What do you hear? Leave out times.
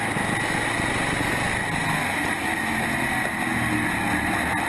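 Onboard sound of an SK modified race car's V8 engine running hard at racing speed, loud and continuous. Its pitch shifts up and down as the car goes through the laps.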